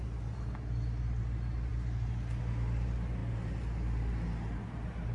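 Tractor's diesel engine idling steadily, a low even hum.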